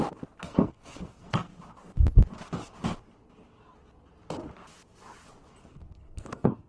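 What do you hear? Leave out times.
Vinyl floor planks being handled and set down: a series of short knocks, taps and scuffs.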